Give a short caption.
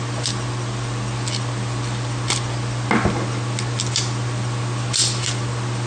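Stainless steel multi-tool pocket knife being handled, giving a scattering of sharp metallic clicks at uneven intervals as its folding tools are worked open against the springs.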